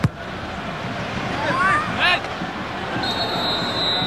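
Football stadium crowd noise with the sharp thud of the ball being struck for a corner kick about a quarter of a second in, the loudest sound. A voice shouts from the crowd around two seconds in, and a shrill steady whistle sounds for the last second.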